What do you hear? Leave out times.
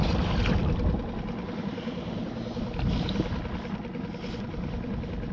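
Small boat's outboard motor idling in neutral: a steady low running hum with wind and water noise on the microphone.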